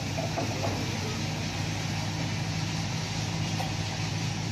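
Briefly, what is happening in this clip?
Diesel engine of a Kobelco crawler excavator running steadily under its hydraulic load as the arm moves, with a few short knocks.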